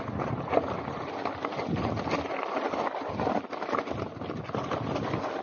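Mountain bike rolling over a rough, stony trail: tyres crunching on loose stones and the bike rattling with a dense, steady clatter of small knocks.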